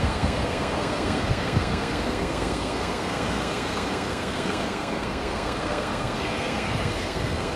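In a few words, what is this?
jet engine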